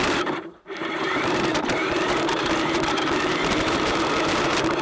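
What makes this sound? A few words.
RC car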